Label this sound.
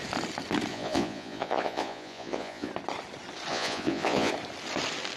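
fireworks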